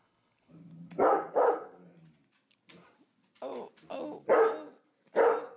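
A dog barking: about six short, separate barks, a loud pair about a second in and two more loud ones near the end.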